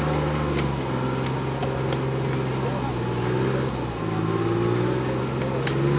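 Tractor engine running steadily under load as it drives through a flooded paddy, its steady low note shifting about a second in and again near four seconds.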